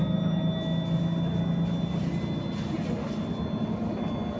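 Cabin noise of a moving electric bus: a steady low hum of motor and road, with a few faint, steady, high whining tones from the electric drive.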